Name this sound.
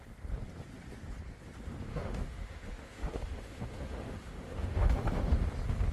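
wind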